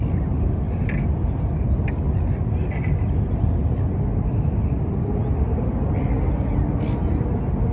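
A crow cawing several times in short calls, spaced a second or more apart, over a steady low rumble of outdoor background noise.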